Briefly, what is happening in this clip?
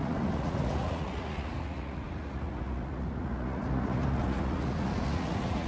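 Steady city street traffic heard from above.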